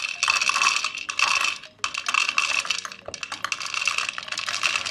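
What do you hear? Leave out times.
Dry roasted chickpeas (leblebi) poured from a ceramic bowl into a plastic food-chopper bowl: a dense rattling clatter of hard chickpeas hitting plastic and each other.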